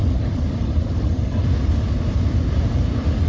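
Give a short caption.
Freight train of loaded container wagons rolling steadily over a viaduct: a continuous low rumble of wheels on the rails.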